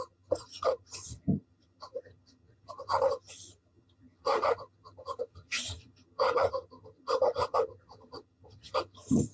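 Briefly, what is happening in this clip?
Fountain pen nib writing cursive on Maruman Mnemosyne notebook paper: short, irregular scratching strokes in quick clusters with brief gaps between words.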